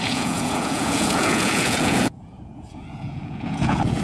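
Ford F-150 Lightning Switchgear electric truck sliding hard on loose dirt, its 37-inch tyres churning and spraying soil. The noise builds, stops abruptly about two seconds in, and builds again near the end after a quieter stretch.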